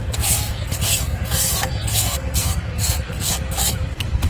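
Fingers scraping a moist herb mixture out of a coconut-shell bowl into an opened green coconut: short rasping scrapes about twice a second, with a few sharper ticks near the end.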